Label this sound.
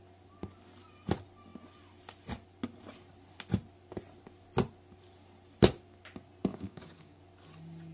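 slime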